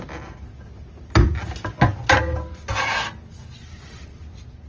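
Hard plastic knocks as the black plastic evap canister is handled against the car's underbody, three sharp knocks within about a second, the first the loudest, followed by a brief rubbing scrape.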